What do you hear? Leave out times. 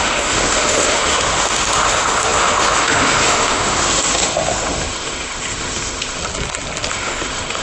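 Salmon chunks and vegetables sizzling in a hot wok as they are stir-fried and tossed with a metal spatula, with a few light clicks.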